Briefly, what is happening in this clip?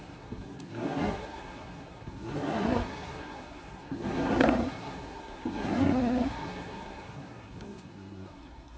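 Audi SQ8's 4.0-litre twin-turbo V8 petrol engine heard from the exhaust.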